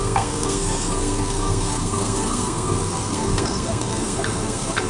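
King oyster and pocket mushroom strips dry-frying in a nonstick wok without oil, sizzling steadily as their moisture is cooked off, with a few light taps of the wooden spatula as they are stirred.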